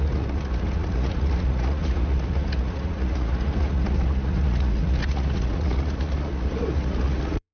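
Suzuki Jimny 4x4's engine running at low speed, heard from inside the cabin, with scattered knocks and rattles as it rolls over a rough dirt road. The sound cuts off suddenly near the end.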